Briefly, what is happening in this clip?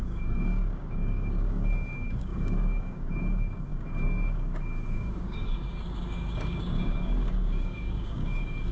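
A van's reverse alarm beeping in a steady, evenly spaced series over the low running of its engine as it backs up slowly.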